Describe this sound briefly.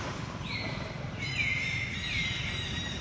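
Several birds calling over and over, each call a quick downward-sliding note that levels off, the calls overlapping one another above a steady low background hum.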